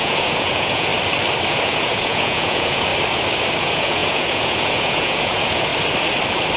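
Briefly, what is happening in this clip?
Small brook cascading over rocks in a series of little falls: a steady rush and splash of water.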